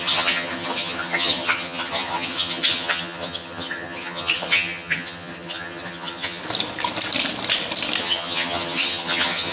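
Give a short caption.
Tap water running steadily onto hands that are being rubbed together beneath the stream, with many small wet splashes as the fingers and palms work in the water.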